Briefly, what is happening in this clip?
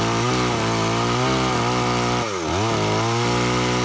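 Jonsereds 1020 two-stroke chainsaw running near full throttle while sawing into a tree stump.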